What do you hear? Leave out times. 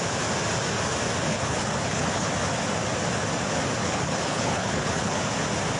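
Flash-flood torrent of muddy, debris-laden water rushing down a mountain river valley: a steady, loud rush of churning water.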